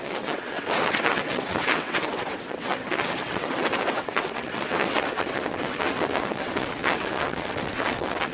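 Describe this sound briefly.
Bicycle rolling through fresh snow: a continuous crunching hiss from the tyres, dotted with frequent short clicks and rattles, with wind buffeting the action-camera microphone.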